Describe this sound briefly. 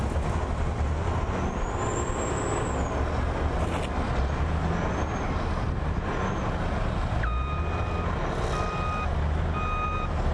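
Heavy diesel earthmoving machinery running steadily, including a Caterpillar 825 soil compactor.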